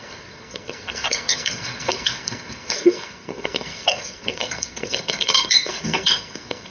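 Spider monkey giving a string of short, high squeaks and chirps, some falling in pitch, mixed with sharp clicks and taps; they start about half a second in and are loudest around five and a half seconds in.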